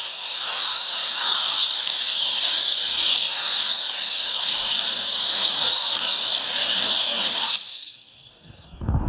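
Water jetting from a pistol-grip garden hose nozzle into a stainless steel bowl of aquarium gravel, a steady hiss and splash that cuts off about seven and a half seconds in. Just before the end, a hand sloshes the gravel in the water with low, uneven splashing.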